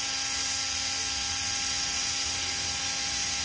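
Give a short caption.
The small electric motor of a model-car tyre truing lathe running at a steady speed, spinning the axle with its rubber wheels: an even whine with a low hum beneath.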